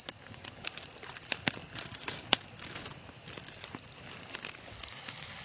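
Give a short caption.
Whole trout frying in oil in a skillet over a campfire.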